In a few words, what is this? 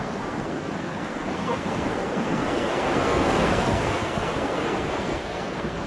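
whitewater rapid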